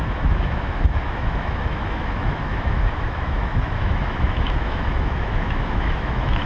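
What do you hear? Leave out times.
Wind buffeting the microphone of a camera riding on a moving bicycle: a loud, gusty low rumble that rises and falls throughout, with a steady hiss of tyres rolling on asphalt beneath it.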